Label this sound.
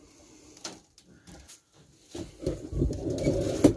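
dove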